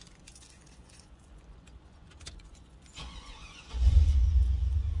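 A car engine starting: a rattle of keys and starter noise a little after three seconds in, then the engine catches about four seconds in and runs with a steady low rumble.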